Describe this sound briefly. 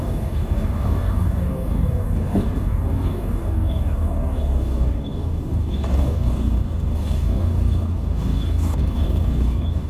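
Volvo bus heard from inside the cabin, its diesel engine and gearbox running with a steady low rumble and a whine. The whine holds level.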